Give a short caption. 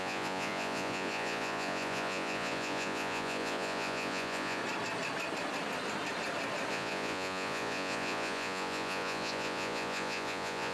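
A machine running steadily, with a fast, even ticking rattle.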